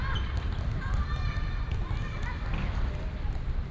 Walking the primary school playground, Traffic sound